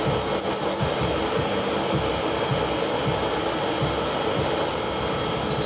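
Electric nail drill (e-file) running with its bit grinding off old gel from a fingernail, an irregular rubbing scrape over the motor's steady whine, with a few brief high squeaks about half a second in. Under it runs the steady whir of a nail dust collector's fan.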